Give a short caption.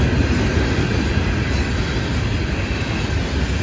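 Freight train's tank cars and refrigerated boxcars rolling past close by: a loud, steady noise of steel wheels running on the rails, deepest in the low end and swelling slightly now and then.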